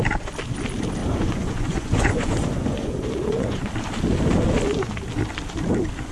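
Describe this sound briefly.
Wind buffeting a bike-mounted action camera's microphone as the bike rolls down a dirt forest trail, with the tyres rumbling on the ground and short rattling knocks from the bike going over bumps.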